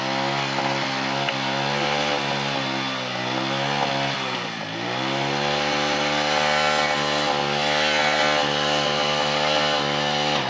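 TVS Victor motorcycle's single-cylinder four-stroke engine running at high revs while the bike stands still. The revs sag briefly about four and a half seconds in, climb again, and drop away near the end.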